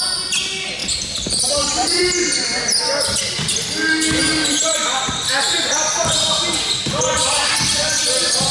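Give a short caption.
Basketball game in a large echoing hall: sneakers squeaking on the wooden court and the ball bouncing, under players' and spectators' shouts.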